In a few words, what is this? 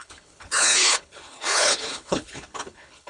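cordless drill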